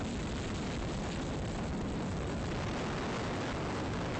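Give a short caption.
Vehicle driving along an unpaved road: steady, very loud engine, tyre and wind noise, with wind buffeting the microphone.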